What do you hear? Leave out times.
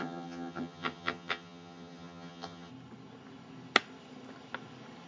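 Irregular sharp clicks and snaps over a faint steady hum.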